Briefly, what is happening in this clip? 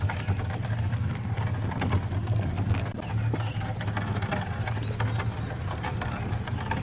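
Small engine running steadily at low revs as the vehicle rolls along a bumpy dirt road, with frequent rattles and knocks.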